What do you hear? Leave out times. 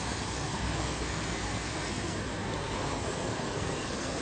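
Steady rushing noise of water pouring over a spillway.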